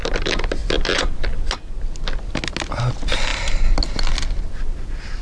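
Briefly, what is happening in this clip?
Close handling noise: a paper towel crumpling and rubbing, with scratchy clicks and scrapes as a plastic solar-panel mounting bracket is set down and wiped on the van roof. A low wind rumble sits on the microphone throughout.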